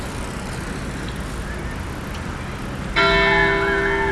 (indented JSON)
{
  "title": "Rue du Vieux Village, Duingt, France - Piste cyclable Duingt",
  "date": "2022-08-16 15:54:00",
  "description": "Au bord de la piste cyclable à Duingt près du lac d'Annecy, beaucoup de cyclistes de toute sorte, bruits ambiants de ce lieu très touristique.",
  "latitude": "45.83",
  "longitude": "6.20",
  "altitude": "475",
  "timezone": "Europe/Paris"
}